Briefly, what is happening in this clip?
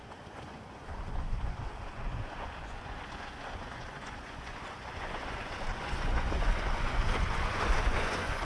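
Pickup truck driving on a gravel road.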